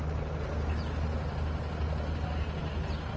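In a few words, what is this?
truck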